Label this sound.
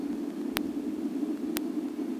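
background noise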